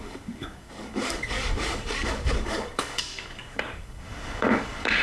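Light, rhythmic strokes of a tenon saw cutting walnut, followed near the end by two short knocks of wood set down on a wooden workbench.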